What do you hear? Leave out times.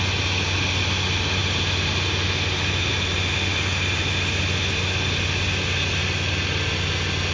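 Ultralight aircraft's engine and propeller running steadily in cruise flight, a constant low drone heard from inside the cockpit with airflow noise over it.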